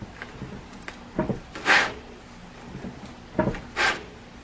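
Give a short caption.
Plastic spider-shaped bath bomb mold, packed with bath bomb mixture, being pushed and turned by hand.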